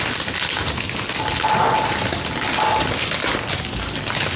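Small plastic snack packets of dried flavoured crickets crinkling and crackling as they are handled, in a run of fine, irregular crackles.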